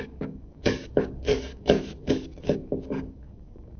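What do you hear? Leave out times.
Kitchen knife slicing chilies on a plastic cutting board.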